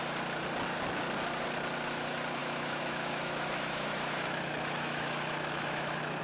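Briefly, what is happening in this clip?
Range Road RR5026 portable band sawmill running steadily, its engine holding an even pitch while the band blade cuts lengthwise through a log.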